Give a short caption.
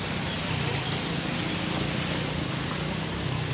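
Motorcycle engine running while riding, under steady wind and road noise.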